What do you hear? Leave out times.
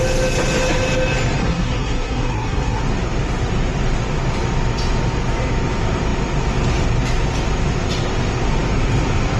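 Metro-Cammell M-Train subway car.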